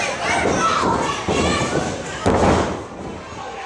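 A single heavy thud about two and a half seconds in, the loudest sound: a wrestler's body slamming onto the wrestling ring's canvas, the ring ringing briefly after it. Spectators' voices and shouts carry on around it.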